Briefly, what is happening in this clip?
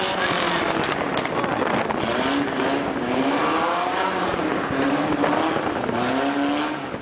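Rally car engine revving up and falling back several times in quick succession as the car is thrown through tight turns, with tyre squeal and scrubbing underneath.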